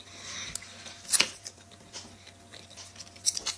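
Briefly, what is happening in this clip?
A metal fork clinking and scraping on a glass plate.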